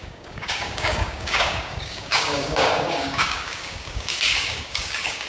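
Inflated latex modelling balloons rubbing against each other and the hands as they are twisted into shape, in several short bursts.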